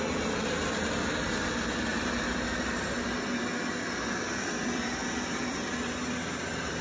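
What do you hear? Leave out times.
Dreame L20 Ultra robot vacuum running over a hard floor strewn with dry crumbs: a steady whir from its suction fan with a low hum underneath.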